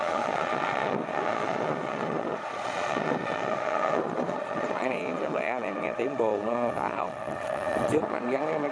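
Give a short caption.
Kubota DC-105X combine harvester's diesel engine and threshing drum running steadily as it cuts and threshes rice, a continuous drone with a held tone.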